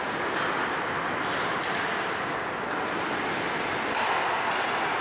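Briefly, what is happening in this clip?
Steady hiss of rink noise during a hockey game, with a few light clicks.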